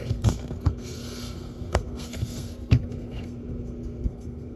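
Hands handling and standing a plastic S.H. Figuarts action figure on a display base, making a few light clicks and taps, the sharpest about two and three seconds in.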